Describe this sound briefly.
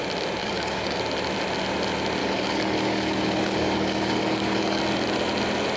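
Buell 1125R's V-twin engine running at road speed under a heavy rush of wind and road noise.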